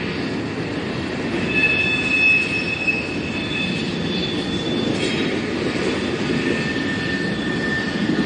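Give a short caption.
Freight cars of a mixed freight train rolling past: a steady rumble of steel wheels on the rail, with high-pitched wheel squeals that come and go several times.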